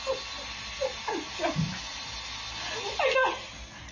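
Mini handheld hair dryer running with a steady whirring hiss that stops right at the end. Short bursts of laughter sound over it, the loudest about three seconds in.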